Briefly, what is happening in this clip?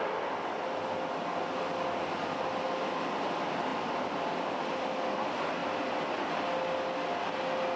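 Steady, loud machinery din from a 10-ton fully hydraulic closed die forging hammer and its hydraulic system running between blows, with a faint steady hum and no hammer strikes.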